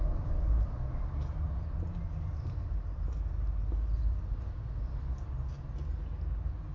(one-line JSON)
{"title": "all the mornings of the ... - may 11 2013 sat", "date": "2013-05-11 06:55:00", "latitude": "46.56", "longitude": "15.65", "altitude": "285", "timezone": "Europe/Ljubljana"}